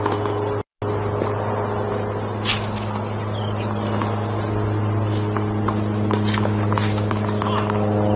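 A steady low electrical-sounding hum, with scattered light taps and knocks over it that come more often in the second half.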